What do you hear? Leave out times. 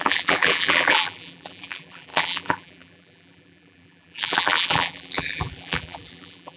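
Glossy magazine pages rustling and crinkling as they are flipped and handled close to the microphone.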